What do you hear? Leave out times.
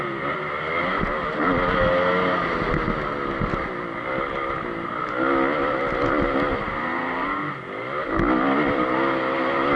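Honda CRF250 motocross bike's four-stroke single-cylinder engine revving up and falling back again and again as the rider accelerates and shifts round the track, with knocks and clatter from bumps.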